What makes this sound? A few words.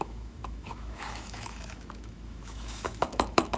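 zipper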